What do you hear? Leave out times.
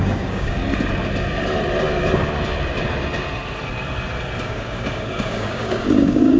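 Husqvarna TE250 enduro motorcycle engine running while riding.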